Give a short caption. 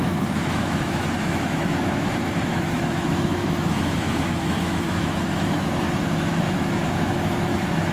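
Maxxi Bimo Evo Xtreme rice combine harvester running steadily as it cuts and threshes rice, its engine and threshing machinery making a constant, even hum.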